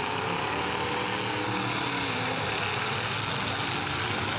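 Several demolition derby cars' engines running and revving at once, their pitches rising and falling against each other in a dense, steady din.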